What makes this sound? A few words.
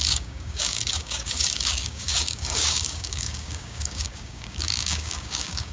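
fingernail scratching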